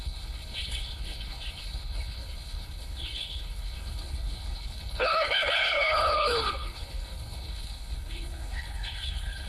天福村, Hsiao Liouciou Island - Small village
Small village, Birds singing, Ducks and geese, Chicken sounds
Pingtung County, Taiwan, November 2014